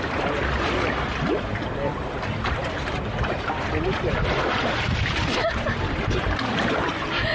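Seawater sloshing and lapping around a shallow rocky shore and swim ladder as a swimmer surfaces, with splashing as he rises. A brief sharp sound stands out about five and a half seconds in.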